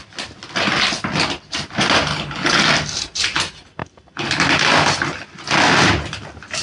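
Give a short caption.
Cauliflower being cut on a bonti, a curved blade fixed upright in a wooden base.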